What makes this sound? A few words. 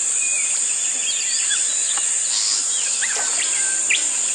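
insects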